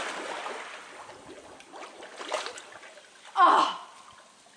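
Water from a bucket dousing splashing on poolside tiles and fading away, then about three and a half seconds in a short, loud cry from a person.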